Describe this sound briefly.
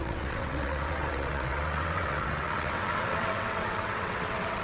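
Heavy diesel earthmoving machinery running, with sharp metallic clanks scattered through.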